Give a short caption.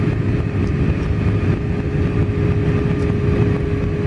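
Steady cabin noise of an Airbus A320 airliner on approach, heard from a window seat over the wing: engine drone and rushing airflow.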